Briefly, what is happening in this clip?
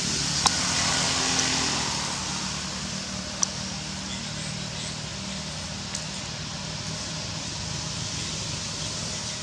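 A motor engine running steadily.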